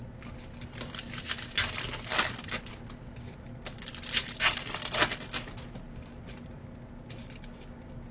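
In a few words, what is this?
card pack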